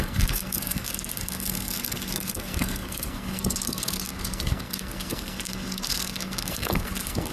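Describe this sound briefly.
Scissors snipping through the fabric cover of a soft body armour panel, with irregular small clicks, rustling and crinkling of fabric and plastic wrap as the cover is cut and peeled back. A faint steady low hum runs underneath.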